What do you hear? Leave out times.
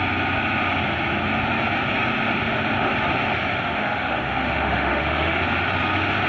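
1993 Volvo Autocar water truck's diesel engine running as the truck drives in at low speed, growing steadily louder as it approaches.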